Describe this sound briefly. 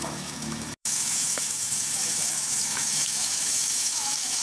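Butter melting with a light sizzle in a nonstick camping pan.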